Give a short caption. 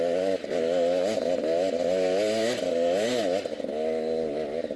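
Enduro dirt bike engine revving up and down in quick bursts under load.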